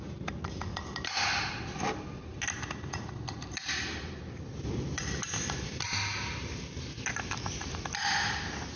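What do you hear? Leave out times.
Light metal clicks and clinks, irregular and sharp, as valve-train parts (valves, spring retainers and bucket tappets) are handled and fitted into a Volkswagen AP engine's aluminium cylinder head.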